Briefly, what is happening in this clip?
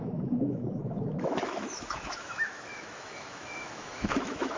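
Muffled underwater gurgling of a river.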